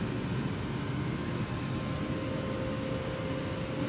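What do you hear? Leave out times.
Steady indoor room noise: an even low rumble and hiss with a faint, constant hum, unchanging throughout.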